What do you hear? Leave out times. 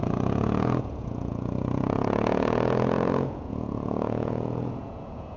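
Kawasaki W650 parallel-twin running through aftermarket Posh Capton mufflers, idling.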